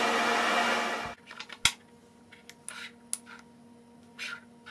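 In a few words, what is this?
power tool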